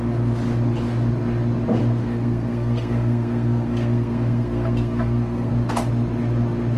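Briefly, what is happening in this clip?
A forceful exhalation blown hard into a handheld spirometer's mouthpiece during a pulmonary function test: a sharp click.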